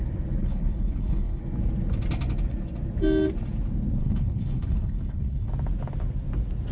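Steady low rumble of a car's engine and tyres heard from inside the cabin, with one short car horn toot about three seconds in.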